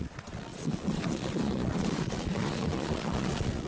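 Wind rushing over the microphone and a sled sliding over snow on a ride down a hill, an unsteady noise throughout.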